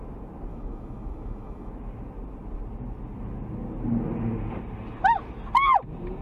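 Steady road and engine noise inside a car moving in slow highway traffic. About five seconds in come two short high-pitched yelps, each rising and falling in pitch.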